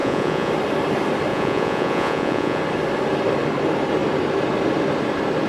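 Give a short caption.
Handheld gas torch burning with a steady hiss as it heats a distributor drive gear so the gear expands enough to slide onto the crankshaft.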